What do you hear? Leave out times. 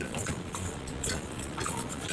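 A metal spoon and fork clink and scrape irregularly against an amber glass plate as the last noodles are scooped up, with wet chewing sounds between mouthfuls.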